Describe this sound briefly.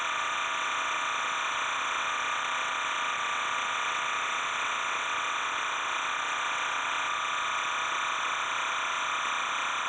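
Steady, unchanging buzzing hiss with no rise or fall. It is the noise of an old videotape recording, and no crowd or game sounds can be picked out.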